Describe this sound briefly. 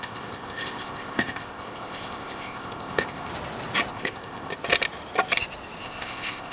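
Wooden jig being handled: scattered sharp knocks and clicks of wood on wood.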